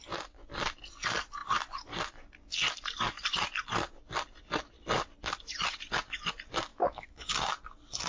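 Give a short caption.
A person biting and chewing green, powdery ice: a fast, continuous run of sharp crunches and crackles.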